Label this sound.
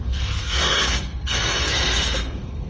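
cordless drill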